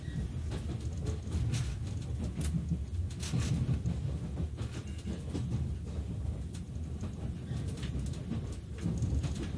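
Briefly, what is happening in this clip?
Inside a 485-series electric express train car pulling away and gathering speed.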